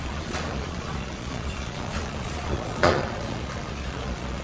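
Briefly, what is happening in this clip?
Steady splashing of water running into and circulating through indoor fishing-pool tanks, with a few short sharp sounds.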